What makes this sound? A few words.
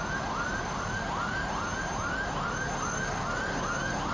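siren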